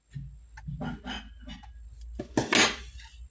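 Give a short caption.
A thin metal wax instrument clicking and scraping against a wax post-core pattern and the extracted tooth it sits in, working it loose from the tooth, with fingers handling the model block. Small scattered clicks and taps.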